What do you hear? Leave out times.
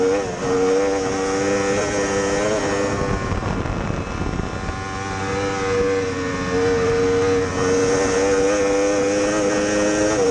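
Yamaha R1M superbike's inline-four engine at racing revs, heard onboard with wind rush. Quick upshifts drop the pitch sharply a few times.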